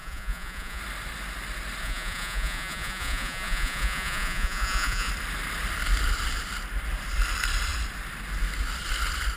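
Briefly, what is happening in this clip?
Skis hissing and scraping over packed snow.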